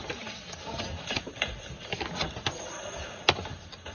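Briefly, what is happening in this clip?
Irregular clicks, taps and knocks of objects being handled.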